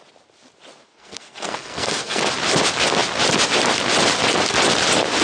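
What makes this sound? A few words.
snow crunching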